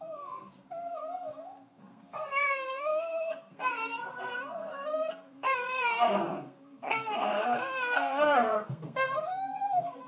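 Cairn terrier crying in a string of high, wavering whimpers and whines, begging for pizza. The cries come one after another with short breaks, and a couple in the middle are louder and rougher.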